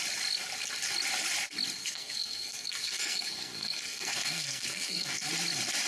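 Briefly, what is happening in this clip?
White rhinoceroses at a mud wallow giving low calls that rise and fall in pitch, two of them close together late on. A steady high chirping of insects pulses underneath.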